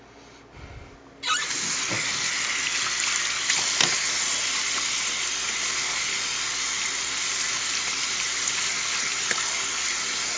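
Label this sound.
water tap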